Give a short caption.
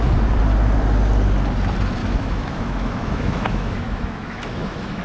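Wind buffeting the microphone of a camera riding on a moving bicycle.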